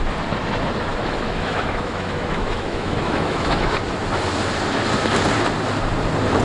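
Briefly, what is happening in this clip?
Wind buffeting the microphone over the wash of surf and boat wake.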